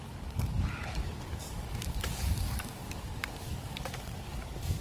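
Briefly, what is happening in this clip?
Wood campfire crackling with scattered sharp pops, mixed with light knocks and scrapes of a knife on a wooden chopping board and a wooden spoon stirring in steel camping pots.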